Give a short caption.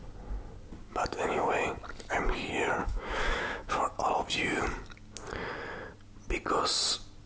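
Close-miked mouth and tongue sounds: breathy, whisper-like mouth noises with sharp wet clicks, coming in short bursts with brief pauses between.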